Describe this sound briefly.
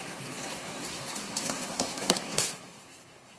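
Scissors snipping a sheet of pastel paper, with the paper being handled in between: a scatter of small snips and clicks over a steady background hiss, a few of them sharper.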